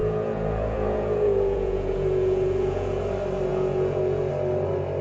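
Loud motor vehicle engine running, a steady droning note that dips slightly in pitch and stops near the end.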